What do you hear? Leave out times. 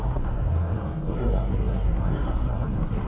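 Steady low road and engine rumble inside the cabin of a car cruising on a motorway at about 75 km/h.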